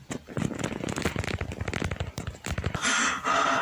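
A dense run of irregular crackling clicks for about two and a half seconds, then a steady hiss.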